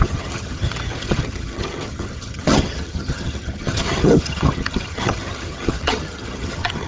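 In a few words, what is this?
footsteps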